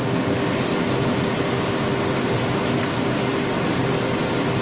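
Stir-fried chicken breast and chives boiling in their liquid in a wok, a steady bubbling over a constant low drone, with one light tap just after the start.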